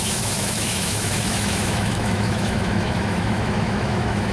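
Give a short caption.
Chicken strips sizzling in a grill pan on an induction hob over a steady low hum, with a few light knocks as dry fettuccine nests are set into the pan.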